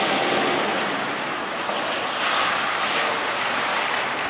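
Ice hockey rink ambience during play: a steady, noisy wash from the crowd and from skates cutting the ice, with one sharp stick-or-puck knock at the very start.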